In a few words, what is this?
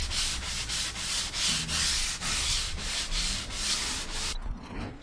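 hand sanding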